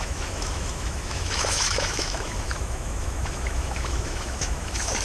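Outdoor river ambience: a steady low wind rumble on the microphone with the wash of moving river water, and a few faint clicks about two seconds in and again near the end.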